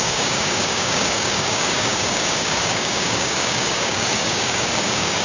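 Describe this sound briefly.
Waterfall rushing steadily as it pours over a rock ledge into a churning plunge pool.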